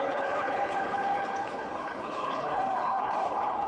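Indistinct speech, growing fainter over the few seconds.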